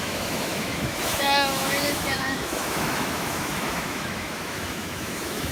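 Steady noise of surf on a beach mixed with wind buffeting the microphone. A voice is heard briefly about a second in.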